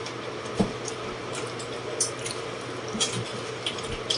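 Wet mouth sounds of a person eating by hand: short smacking clicks of chewing at irregular intervals, with one sharper knock about a second in. A steady electric-fan hum runs underneath.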